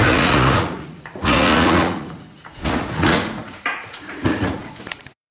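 A built-in Zanussi ZDT41 dishwasher being pulled out from under the worktop, scraping and rumbling as it slides, in four drawn-out pulls of about a second each. The sound cuts off suddenly near the end.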